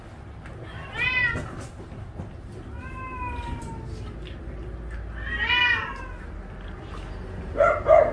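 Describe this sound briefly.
Cats meowing.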